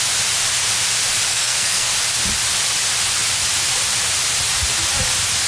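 Steady hiss of the recording's background noise, with a few faint low thuds about a third of the way in and near the end.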